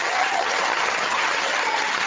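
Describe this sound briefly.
A large crowd of schoolchildren applauding steadily, with a few voices calling out over the clapping.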